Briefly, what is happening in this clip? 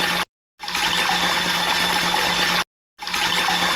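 Small portable top-loading washing machine running: water churning in the tub over a steady motor hum.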